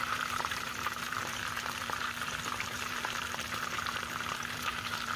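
Chicken leg quarter frying in hot oil in a pan: a steady sizzle with a continuous fine crackle of small pops.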